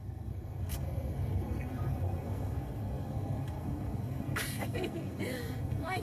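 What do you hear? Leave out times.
Truck engine running with a steady low rumble heard inside the cab.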